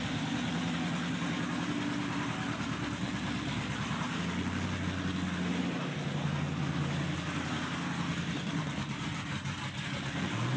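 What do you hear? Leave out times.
Original 1968–69 Chrysler 426 Hemi V8 running on an engine stand on its first start in 25–30 years, its revs repeatedly rising and falling.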